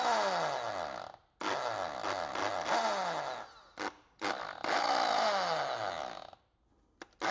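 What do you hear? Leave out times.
Electric drill with a small bit boring pilot holes for wood screws into an MDF speaker mounting ring.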